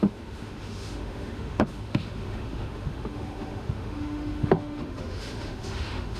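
A few short knocks and taps as a cardboard storage box is handled and its lid lifted, over a steady low background rumble.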